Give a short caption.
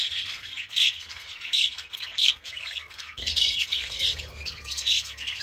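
A flock of budgerigars chattering and squawking continuously, many birds calling over one another in a dense, unbroken chirping.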